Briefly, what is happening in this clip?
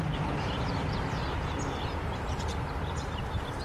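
Small finches, pine siskins and goldfinches, calling with many short, high chips and twitters.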